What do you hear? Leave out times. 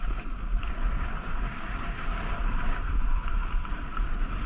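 Gusty wind buffeting the microphone while riding downhill, over the steady hiss of a snowboard sliding on groomed snow.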